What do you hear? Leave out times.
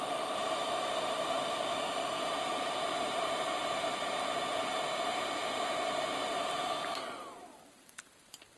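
Electric heat gun blowing hot air steadily, a rushing noise with a fan-motor whine, heating the LED's star heatsink from below to melt the solder.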